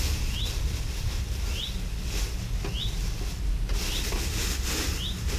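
Thin plastic bag crinkling and rustling as hands dig a pad of steel wool out of it. A short, high, rising chirp repeats about once a second.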